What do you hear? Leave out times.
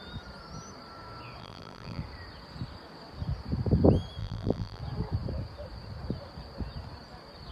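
Outdoor ambience of a steady high insect trill with scattered bird chirps, over low, irregular gusts of wind buffeting the microphone.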